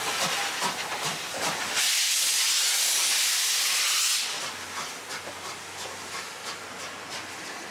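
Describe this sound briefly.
Class C11 steam tank locomotive pulling out under steam.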